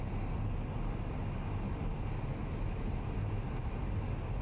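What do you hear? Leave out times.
Steady motor-vehicle engine and tyre noise on snow-covered roads, changing abruptly at edit cuts.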